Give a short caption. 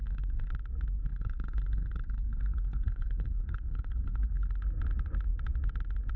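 Wind buffeting the action camera's microphone as a mountain bike rides a rough dirt track. The tyres rumble over the ruts with frequent small knocks, over a steady whine.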